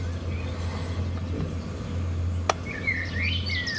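Small birds chirping a few short calls near the end, over a steady low rumble, with one sharp click partway through.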